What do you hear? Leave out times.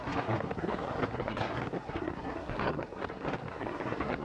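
Wind buffeting the microphone at the open door of a Siemens EMU local train running at speed, mixed with the train's steady running noise on the track.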